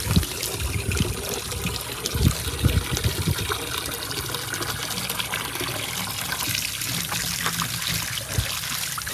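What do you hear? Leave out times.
Water trickling and pouring, with a few brief knocks.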